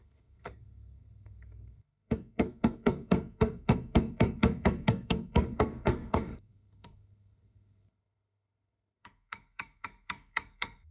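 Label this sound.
metal tapping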